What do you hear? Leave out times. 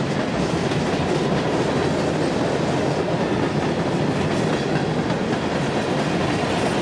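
Freight train passing with the steady rumble and clatter of cars on the rails.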